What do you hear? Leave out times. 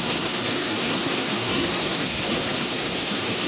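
Wire granulator system running, chopping insulated copper wire and separating it: a steady, even noisy hiss with a hum underneath.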